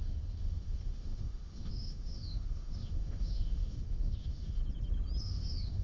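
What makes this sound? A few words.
birds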